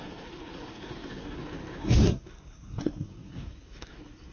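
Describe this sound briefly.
Footsteps walking on a dirt path, with two loud thumps of the camera being handled.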